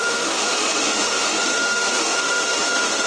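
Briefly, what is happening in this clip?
Dell R740 rack server's cooling fans running steadily and loudly: an even rush of air with a steady high whine on top.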